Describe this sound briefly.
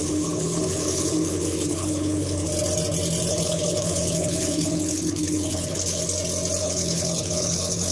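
Yamaha VXR WaveRunner's four-stroke engine, fitted with a modified exhaust, running out of the water at a steady idle.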